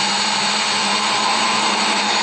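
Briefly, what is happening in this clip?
DeWalt Atomic 20V MAX brushless compact cordless bandsaw running at high speed, its blade cutting through black steel gas pipe in one steady, super smooth pass.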